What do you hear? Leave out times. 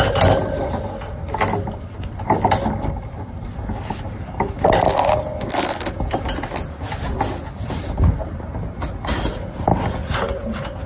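A kitten playing with a feathered toy mouse on a cushion: scattered rustles, scrapes and clicks with bits of light metallic jingling.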